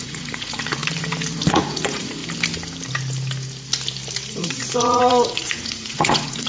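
Eggs and onion rings frying in olive oil in a nonstick skillet: a steady crackle of sizzling fat. Two sharp knocks stand out, one about one and a half seconds in and one near the end.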